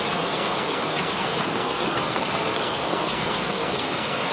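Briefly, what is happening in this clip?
Steady, even hiss of noise, strongest in the treble, that does not change or pause.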